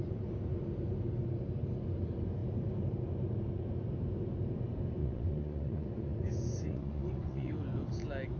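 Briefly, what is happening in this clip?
Steady road and engine rumble inside a car's cabin at highway speed.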